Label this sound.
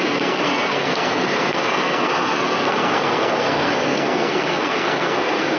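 ambient noise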